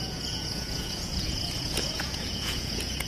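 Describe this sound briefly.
Steady, high-pitched chorus of insects shrilling, on two unbroken pitches, over a low background rumble.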